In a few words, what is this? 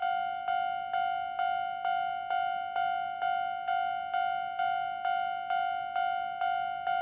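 crossing bell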